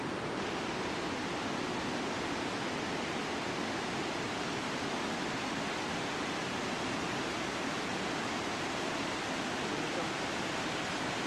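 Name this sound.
waterfall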